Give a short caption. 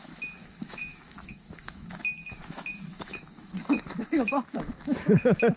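Footsteps on a dry, leaf-strewn rocky trail.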